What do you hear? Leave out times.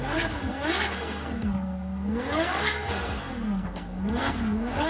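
Car engine being revved over and over.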